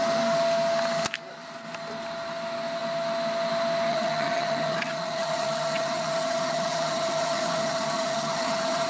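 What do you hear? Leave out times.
Canister vacuum cleaner running steadily with a constant whine.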